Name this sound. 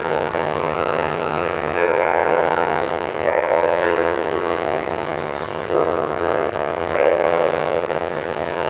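dog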